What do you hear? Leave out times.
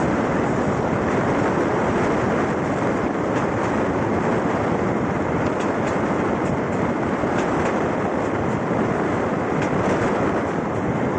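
Steady running noise of freight trains rolling on the track, heard from a locomotive's cab window, with wheel clatter.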